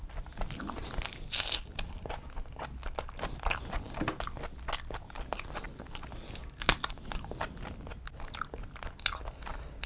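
Close-miked eating: steady chewing with many sharp, irregular crunches and bites, including biting into a raw green chili.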